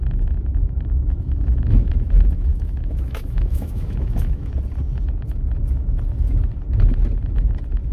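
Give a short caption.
A vehicle driving on a gravel road: a steady low rumble of engine and tyres on the gravel.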